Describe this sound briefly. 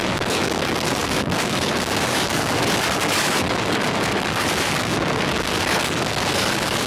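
Strong wind blasting across the camera microphone in loud, gusting rushes: inflow winds of 80+ mph being pulled into a nearby tornado.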